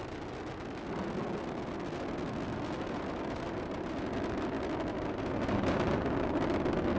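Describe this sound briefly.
Space Shuttle Discovery's solid rocket boosters and main engines during ascent.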